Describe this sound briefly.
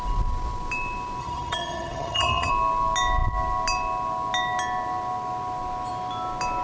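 Wind chimes ringing, struck at irregular moments.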